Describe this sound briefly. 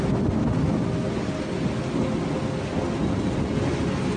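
Rain with rolling thunder, a steady low rumble.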